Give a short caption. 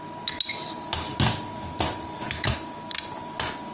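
Graphite ingot mould with a stuck Rose's metal bar being knocked against a tile to free the ingot: an irregular run of sharp knocks.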